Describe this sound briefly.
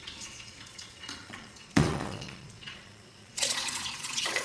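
Water poured from a plastic bottle into a plastic cup and tipped into a steel pot, measuring out the water for biryani rice.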